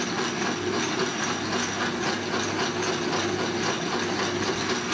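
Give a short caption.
Atlas 10-inch Model TV36 metal lathe running under power: motor, belts and gearing making a steady mechanical running sound with a faint regular pulse and a thin high whine.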